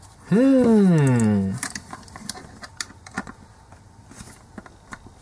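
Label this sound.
screwdriver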